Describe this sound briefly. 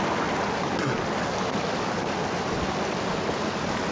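Creek water rushing over a small rapid and spillway.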